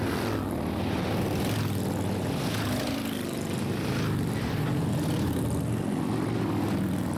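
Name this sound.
motorcycle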